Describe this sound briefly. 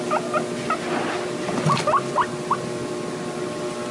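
Guinea pigs giving a series of short, soft rising squeaks, with scattered clicks and rustles as they move in wood-shaving bedding.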